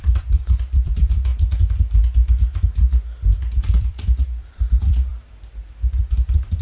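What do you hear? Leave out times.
Typing on a computer keyboard: quick runs of key clicks with soft low thuds, in bursts broken by short pauses.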